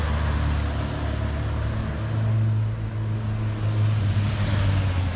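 A vehicle engine running close by with a steady low hum, its pitch stepping up about two seconds in and settling back toward the end, over street traffic noise.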